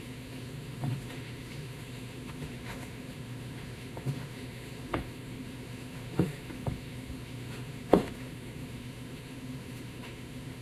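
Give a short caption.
Chef's knife cutting beef into cubes on a cutting board.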